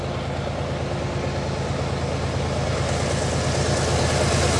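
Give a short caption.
A lash-up of six BNSF diesel-electric locomotives working hard upgrade, their engines a steady deep drone that grows louder as the train approaches.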